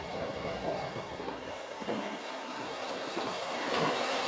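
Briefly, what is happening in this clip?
Freight train container wagons rolling past at speed, the wheels clattering steadily over the rail joints.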